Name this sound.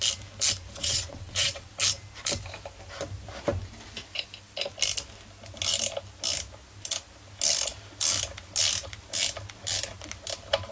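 ratchet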